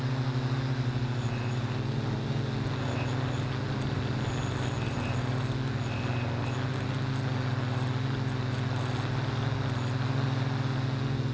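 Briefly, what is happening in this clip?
Multirotor drone's motors and propellers humming steadily, heard up close from the aircraft itself.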